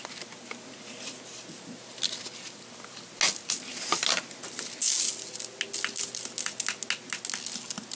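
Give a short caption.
Smokeless shotgun powder being poured and shaken out of a cut-open 12-gauge shell hull onto a sheet of paper: short hissing pours and paper rustling.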